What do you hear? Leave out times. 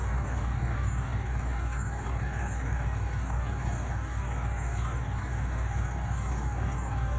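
Heavy diesel engines running steadily at an asphalt paving job: a LeeBoy 8510C asphalt paver laying asphalt, with a dump truck working alongside.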